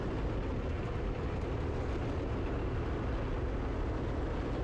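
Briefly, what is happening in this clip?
Rental racing kart's engine running hard on track, loud and continuous, its pitch shifting a little with throttle and speed.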